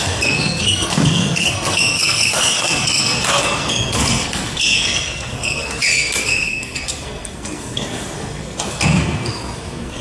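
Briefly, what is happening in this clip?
Badminton shoes squeaking and stamping on a wooden gym floor during a rally, with sharp cracks of racquets hitting the shuttlecock, echoing in a large hall.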